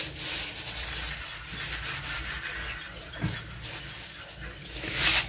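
Grain pouring and pattering out of a clear plastic bag, with the plastic crinkling as it is shaken, and a louder burst of rustling near the end.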